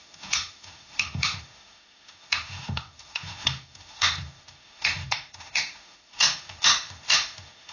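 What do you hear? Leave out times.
Kitchen knife cutting through a solid bath bubble bar on a cutting board.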